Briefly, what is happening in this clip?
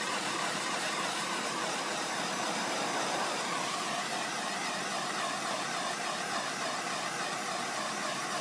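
Steady hiss of a hose-fed gas torch flame heating heat-shrink tubing on a heavy battery cable's lug, over constant shop background noise.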